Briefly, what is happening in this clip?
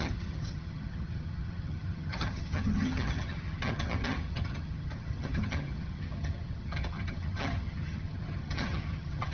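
Tracked excavator with a log grapple running, its engine a steady low drone, while logs knock and clatter against each other and the truck bed as they are gripped and loaded.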